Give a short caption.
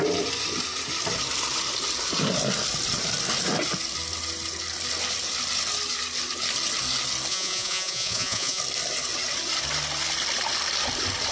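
A stream of water pouring and splashing steadily into a steel bowl of vegetables as they are washed. Several sharp knocks come through it, louder than the water.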